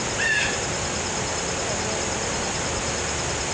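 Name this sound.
bird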